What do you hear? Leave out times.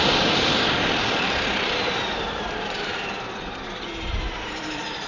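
Pilatus PC-21's Pratt & Whitney PT6A turboprop shutting down: its whine slides down in pitch and fades as the five-blade propeller winds down.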